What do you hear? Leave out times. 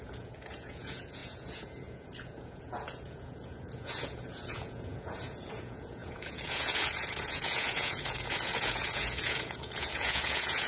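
A plastic bag of noodles crinkling and rustling in the hands as they are eaten from it with chopsticks, mixed with close chewing.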